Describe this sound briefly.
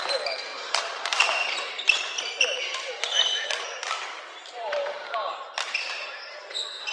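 Badminton play on a wooden hall court: repeated sharp racket hits on the shuttlecock at irregular intervals, with shoes squeaking on the floor, over a background murmur of voices in a large hall.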